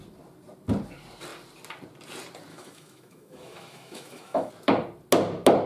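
Wooden knocks as a timber stair tread is struck to seat it in place. There are three knocks at the start, then a quieter spell, then four sharp blows in quick succession near the end.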